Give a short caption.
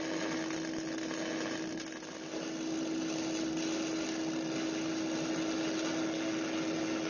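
Electric arc welding of steel onto a Dana 44 axle housing.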